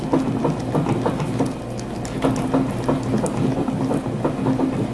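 A whisk beating thick corn dog batter in a glass bowl: quick, repeated wet slapping strokes with light taps against the glass.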